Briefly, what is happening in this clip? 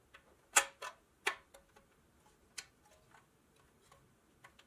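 Light clicks and taps of a white panel being handled and pressed into the rear end of a pressed-steel toy truck body.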